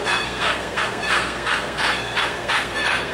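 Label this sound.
model train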